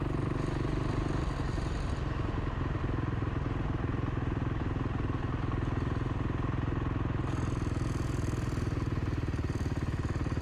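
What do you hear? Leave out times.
Off-road dirt bike engine running at a fairly even throttle without pause.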